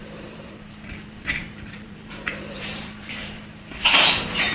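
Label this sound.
cutlery on plate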